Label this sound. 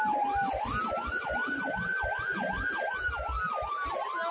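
siren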